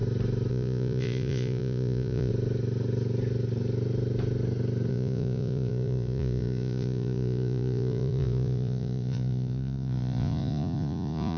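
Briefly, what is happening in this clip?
Single-cylinder 125cc four-stroke engine of a TaoTao DB17 pit bike idling steadily.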